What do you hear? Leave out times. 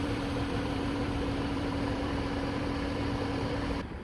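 Fire engine's diesel engine running steadily, with a steady droning tone over it.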